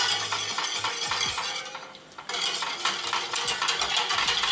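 Wire whisk rattling and scraping rapidly against the sides of a small stainless-steel saucepan of warming water as a sugar and pearl-agar mix is whisked in to keep it from clumping. There is a brief pause about two seconds in.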